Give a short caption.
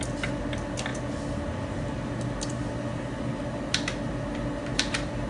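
Keys and buttons on a Mindray ultrasound machine's console clicking in irregular taps as a scan is measured and saved.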